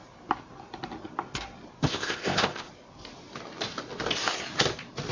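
Irregular taps, clicks and scraping as a cardboard retail box is handled and opened on a desk, busier from about two seconds in.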